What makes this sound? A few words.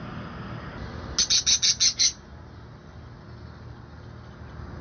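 bird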